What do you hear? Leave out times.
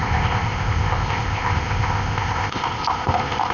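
Filtered water dripping from the bottom of a bamboo-tube water filter into a small clay pot holding water.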